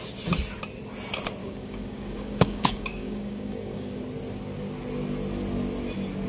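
Handling noise as the handheld camera is picked up and moved about: a brief rustle, then several sharp clicks and knocks, the loudest about two and a half seconds in. A faint low hum carries on underneath from about halfway through.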